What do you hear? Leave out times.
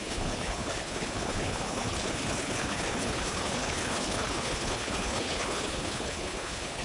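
Rushing water of a stream tumbling over small cascades.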